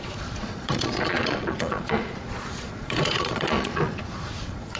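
Rust-seized adjusting nut of an old J.H. Williams wrench being turned with pliers, grating and creaking along its crusty threads in several short bursts as it works loose.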